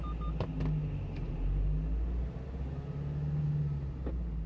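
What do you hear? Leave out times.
A 1-ton box truck's engine heard from inside the cab, running steadily while stopped in traffic.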